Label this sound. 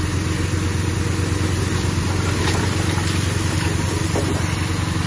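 diesel engine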